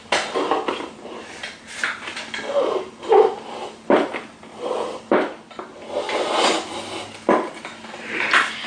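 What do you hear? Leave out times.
Hot & Hotter hooded hair dryer's plastic hood and metal stand pole being raised and adjusted by hand: scattered clicks, knocks and rattles.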